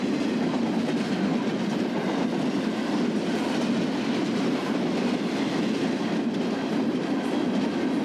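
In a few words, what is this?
freight train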